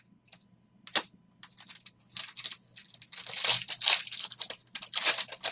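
A sharp click about a second in, then the foil wrapper of a trading card pack being torn open and crinkled, loudest over the second half.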